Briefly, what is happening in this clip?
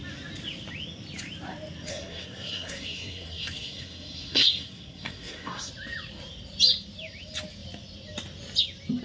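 Several small birds chirping and calling in a garden chorus: many short, high notes and trills scattered throughout, with a few louder calls standing out.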